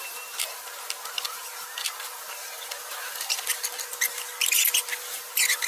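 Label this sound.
shoe polish applicator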